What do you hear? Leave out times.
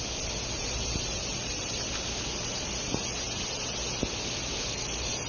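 High-pitched insect chorus.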